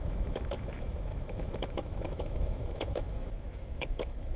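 Longboard wheels rolling fast over a concrete path, a steady low rumble, with sharp clicks in quick pairs about once a second.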